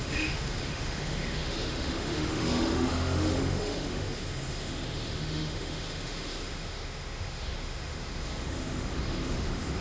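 City background noise: a steady hum of distant traffic, with faint short bird chirps scattered through it and a low rumble that swells about two to four seconds in and again near the end.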